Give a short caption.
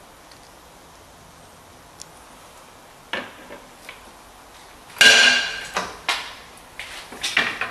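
Steel sheet-metal bending machine worked on a small sheet-metal part.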